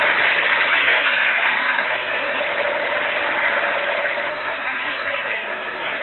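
Freight train of car-carrier wagons rolling past at a distance: a steady rush of wheels on rail with a faint steady whine, slowly getting quieter.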